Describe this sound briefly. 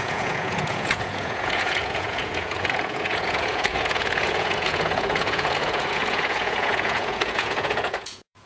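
Model train running past on the layout's track.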